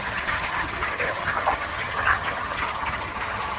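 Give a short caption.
Heavy rain falling steadily on a wet concrete courtyard, with scattered sharper drips and splashes.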